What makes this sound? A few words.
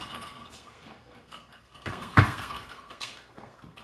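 punching bag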